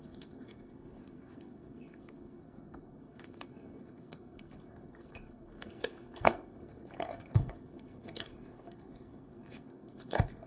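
A silicone mold being peeled and flexed by hand off a cured epoxy resin tray: scattered small crackles, peeling sounds and clicks as the silicone pulls away from the resin, with a few sharper clicks in the second half over a low steady hum.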